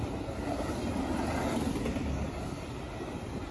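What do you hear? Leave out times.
A CSX intermodal train's double-stack well cars and trailer cars passing close by: a steady loud rumble with wheel-on-rail clatter.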